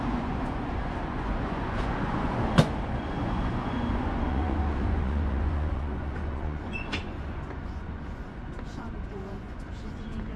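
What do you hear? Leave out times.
City street traffic noise.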